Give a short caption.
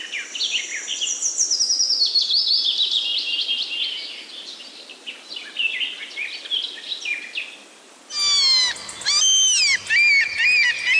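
Birds singing: many quick chirps and trills overlapping.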